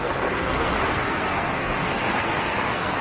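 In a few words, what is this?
waves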